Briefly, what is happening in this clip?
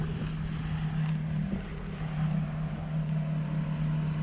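A motor vehicle on the move.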